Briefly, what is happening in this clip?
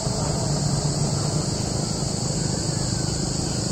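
A steady, high insect chorus over the low rush of tubewell water flowing along a paddy-field irrigation channel.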